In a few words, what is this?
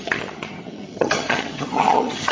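clicks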